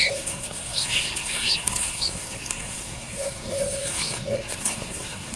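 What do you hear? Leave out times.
Chickens calling.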